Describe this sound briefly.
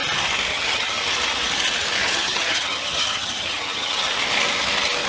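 Small clicks and rattles of model locomotive parts being handled, over a steady hiss.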